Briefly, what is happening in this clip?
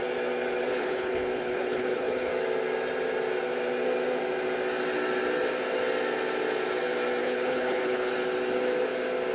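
Hydraulic pump of a radio-controlled MAGOM HRC model excavator running with a steady whine, a hum of several even tones holding nearly constant pitch as the machine works, digging and loading gravel.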